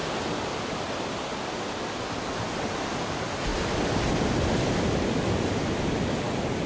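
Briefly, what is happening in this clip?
Ocean waves gently crashing and washing on a shore.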